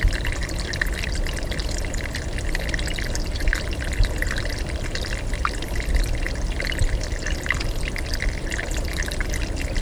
Redwood creek, Oakland hills, Bay Area, Ca
creek in the Redwood park can be barely heard after very dry weather of this year in the Bay Area / La Nina effect, interesting is to compare a sound of a same creek / same spot from February last year after unusually wet weather / El Nino effect